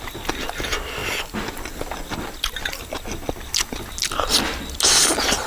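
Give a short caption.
A person biting and chewing hard-boiled eggs, with many small clicks close to the microphone.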